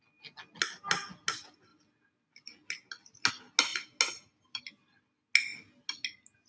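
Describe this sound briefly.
A table knife clinking and scraping against a glass plate as a thick pancake is cut open.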